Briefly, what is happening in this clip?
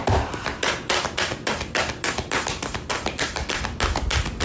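A deck of tarot cards being shuffled by hand.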